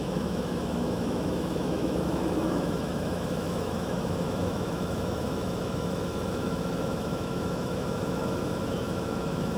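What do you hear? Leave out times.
Laser engraver at work: the steady hum and whoosh of its air-assist pump and fume-extraction blower, with some low shifts in pitch as it engraves.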